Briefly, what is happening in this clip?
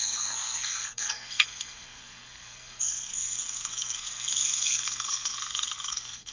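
Small 1x30 belt sander running with a steel knife blade held against the belt: a high grinding hiss over the motor's steady hum, coming and going in passes.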